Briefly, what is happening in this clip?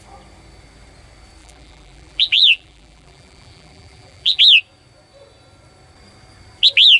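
Caged female red-whiskered bulbul calling.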